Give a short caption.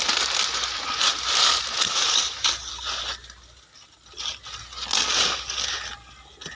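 Hand pruning shears cutting the low shoots of a guava tree: several sharp snips as the blades close, amid crackling rustle of the leafy cut branches being pulled free.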